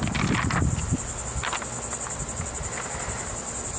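Insects chirring steadily outdoors: a high-pitched, rapidly pulsing drone. A low rumble sits beneath it in the first second.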